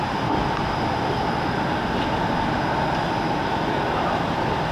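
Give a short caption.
TTC Bombardier Flexity Outlook streetcar running on street track: a steady rail-and-traffic sound with a faint steady tone.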